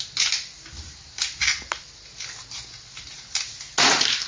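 A small plastic blind bag being handled and opened: scattered light crinkles and snips, with a louder burst of crinkling about four seconds in.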